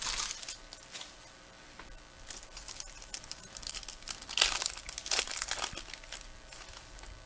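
Foil trading-card pack wrapper crinkling and tearing as it is ripped open by hand, in two main bursts: a short one near the start and a louder one about four and a half seconds in, with light rustling between.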